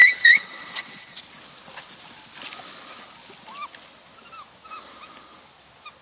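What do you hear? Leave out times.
Beagle puppies yelping.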